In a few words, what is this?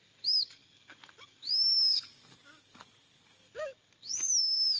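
monkey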